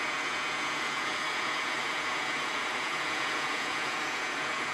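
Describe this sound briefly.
Electric heat gun running steadily, blowing hot air onto a lead jig head to heat it for powder coating.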